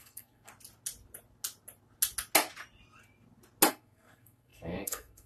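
Snap Circuits snap-on parts clicking as they are handled and pressed onto the plastic base grid: a scatter of sharp clicks, the loudest about two and three and a half seconds in.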